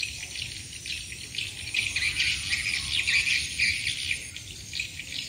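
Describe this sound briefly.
Many birds chirping and twittering in quick overlapping notes, with a few lower whistled calls now and then, over a steady high insect drone.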